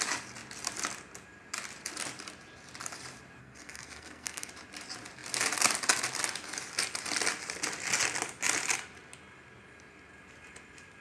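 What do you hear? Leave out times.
Thin clear plastic bag crinkling in irregular bursts as cats paw at it and pounce on it, with short quiet spells between bouts.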